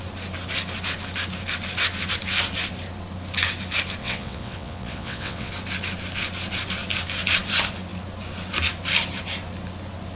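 Kitchen knife dicing an onion on a plastic cutting board: several runs of quick, crisp cuts, each slicing through the onion and meeting the board, over a low steady hum.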